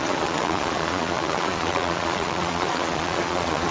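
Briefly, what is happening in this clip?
River water flowing in a steady, even rush.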